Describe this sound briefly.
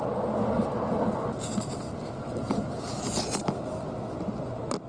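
Running noise of a limited express train heard from inside the passenger car: a steady rumble of wheels on rail.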